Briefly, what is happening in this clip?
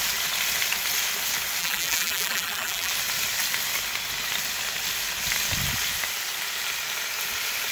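Seasoned chicken wings sizzling steadily as they fry in hot oil in a large steel pan, with a few sharp clicks.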